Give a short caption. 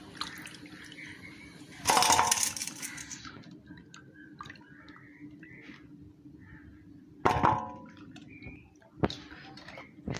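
Vegetables being washed by hand in a bowl of water: swishing and small splashes.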